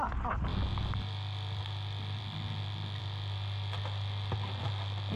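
A steady low hum with a faint high-pitched whine that comes in about half a second in.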